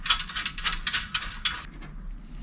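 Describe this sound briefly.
Rapid metallic clicking of a ratchet wrench driving the small bolts of a heat guard onto a slip-on exhaust muffler.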